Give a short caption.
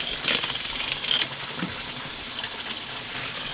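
Water running steadily from a hose across a fish-cleaning table.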